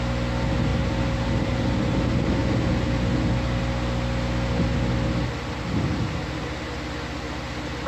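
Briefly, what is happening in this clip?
Steady equipment hum and hiss in the ship's ROV control room.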